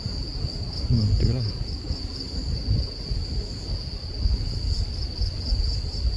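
Insects chirring in a steady, high-pitched whine with a faint regular pulse, over a low rumble of wind on the microphone.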